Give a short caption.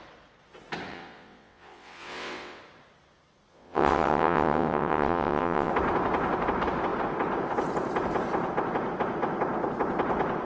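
Percussion: a string of separate strikes, each ringing out.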